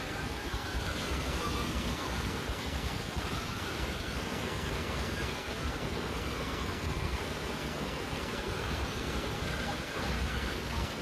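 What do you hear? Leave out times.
Thunderstorm rain and gusting wind make a steady rushing noise.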